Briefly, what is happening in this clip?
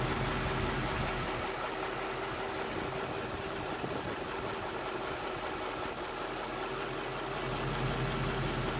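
Supercharged 5.4-litre V8 of a Mercedes-Benz E55 AMG (W211) idling roughly at about 640 rpm.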